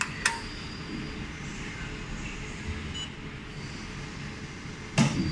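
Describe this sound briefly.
200W jewelry laser welding machine powering up.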